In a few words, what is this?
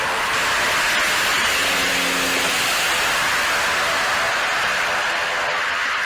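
airplane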